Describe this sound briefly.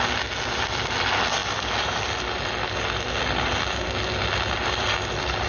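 Stick-welding arc from a 5/32-inch 6011 electrode at about 150 amps on galvanized structural steel: a steady, dense crackling and sizzling as the rod burns through the zinc coating.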